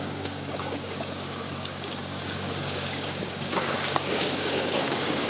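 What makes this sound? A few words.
wind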